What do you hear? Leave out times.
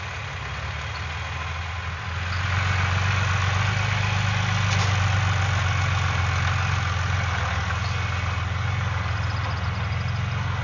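Farm tractor's diesel engine running steadily.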